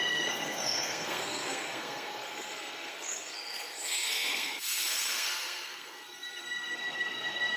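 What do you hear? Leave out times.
Toronto Rocket subway train running through an underground station, a loud rumble and rush with a high steady whine.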